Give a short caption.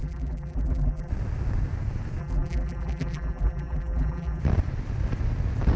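Steady drone of a Cessna 152's four-cylinder Lycoming engine and propeller heard inside the small cabin, heavy in the low end, with wind rushing over the microphone.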